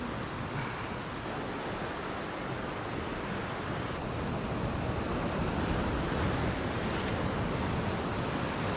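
Heavy ocean surf from a building swell, breaking and washing up the shore in a continuous rush that grows louder about halfway through, with wind buffeting the microphone.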